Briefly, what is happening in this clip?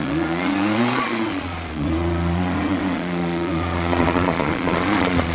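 Lifted Suzuki Jimny's engine revving up and down as it crawls over a steep dirt slope.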